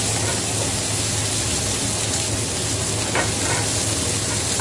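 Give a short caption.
Vegetables and chilies sizzling as they stir-fry in a frying pan, stirred with a wooden spatula that knocks against the pan now and then.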